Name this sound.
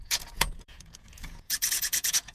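cordless drill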